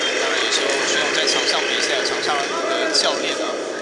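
Steady murmur of many voices from an arena crowd, with a few separate calls standing out midway.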